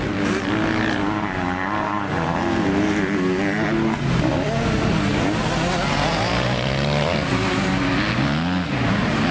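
Several motocross dirt bikes running on the track, their engines rising and falling in pitch as the riders open and close the throttle and shift through jumps and corners, the engine notes overlapping.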